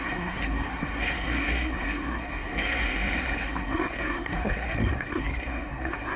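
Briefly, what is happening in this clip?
Airflow rushing over a hang glider's camera microphone in flight, a steady low buffeting.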